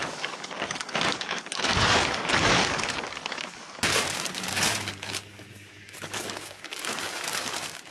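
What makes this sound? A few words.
plastic sheeting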